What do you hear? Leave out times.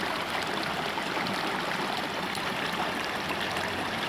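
River water flowing steadily, an even, unbroken rush of current.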